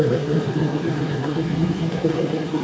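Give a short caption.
Cabin noise inside the cockpit of a Cessna Citation Excel business jet moving along the runway: a steady mechanical hum with a constant tone, and a fainter whine that slowly falls in pitch.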